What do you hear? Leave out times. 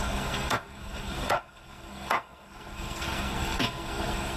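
Sharp chopping strikes, five of them.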